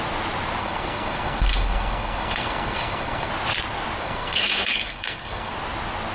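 A plastic packet of dry spaghetti being handled: a thump a little over a second in and a couple of light clicks, then a loud crinkle and rattle of the packet about four seconds in. A steady hiss runs underneath.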